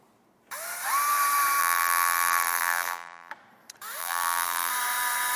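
Cordless drill driving pocket-hole screws into a wooden railing cap, run twice. Each time it whines up to speed, holds steady for about two seconds, then winds down.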